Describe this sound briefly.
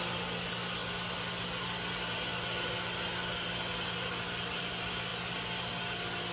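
Chemical foam spraying from a trigger gun and wand: a steady hiss over a steady machine hum.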